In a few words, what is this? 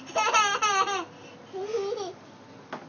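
child laughter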